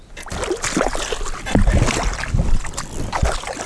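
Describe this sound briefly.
Rainbow trout thrashing in a landing net at the water's surface, splashing water in two bouts.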